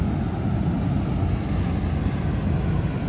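Steady low outdoor rumble of wind and the distant city, heard from a high rooftop.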